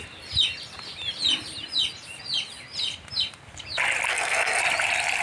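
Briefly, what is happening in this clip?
Chickens chirping and clucking in rapid, high, short calls.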